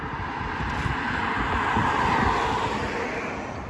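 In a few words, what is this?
electric hoist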